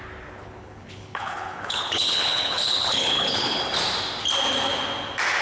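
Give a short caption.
Table tennis rally.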